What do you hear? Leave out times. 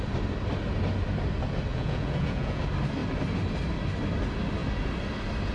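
CSX freight train's cars (covered hoppers, a tank car and boxcars) rolling past close by: a steady, loud rumble of steel wheels on the rails with faint wheel clicks.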